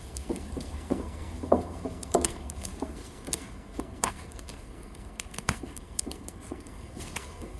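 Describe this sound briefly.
A knife carving a wooden stick.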